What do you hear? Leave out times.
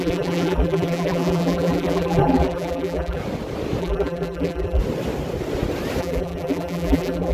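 Ocean surf breaking and washing onto a sandy, rocky beach, with wind buffeting the microphone.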